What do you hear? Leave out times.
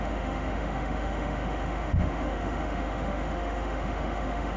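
VW Phaeton's warm 5.0-litre V10 TDI diesel idling steadily.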